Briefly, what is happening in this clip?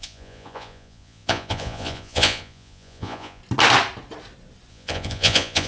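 Plastic clicks and knocks of Epson 222 ink cartridges being pushed into the print head carriage and snapping into place, in several short clusters.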